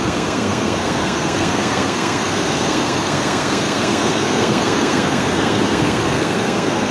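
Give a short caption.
Big ocean waves breaking and washing against a rock jetty.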